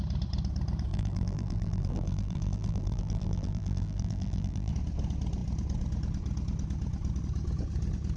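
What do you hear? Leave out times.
2013 Harley-Davidson Dyna FXDBP's air-cooled V-twin idling steadily through a de-catted Wide Glide head pipe and Rush slip-on mufflers, with a loud, low exhaust note.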